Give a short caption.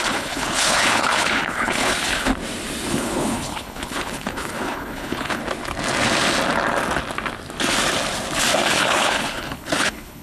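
Wet, soapy bath sponges being squeezed again and again, each squeeze a squelch with crackling foam.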